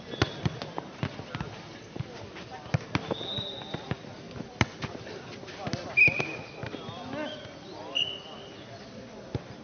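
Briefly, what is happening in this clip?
Footnet ball being kicked and bouncing on a clay court, giving sharp thuds at irregular intervals, with a murmur of voices underneath.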